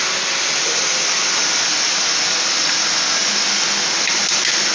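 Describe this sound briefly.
Automatic cup filling and sealing machine running, with a steady background hiss.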